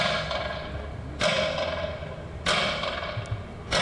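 Slow metronome beats over loudspeakers marking a minute of silence: four strokes about 1.3 seconds apart, each ringing out in a long echo.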